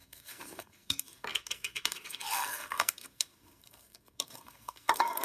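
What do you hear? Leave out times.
Thick slime being pushed and peeled out of plastic tubs into a glass bowl, making sticky crackling and tearing sounds in irregular bursts with scattered clicks and pops. There are a few longer crackling stretches.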